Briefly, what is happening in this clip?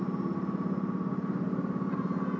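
Small CNC router at work on wood.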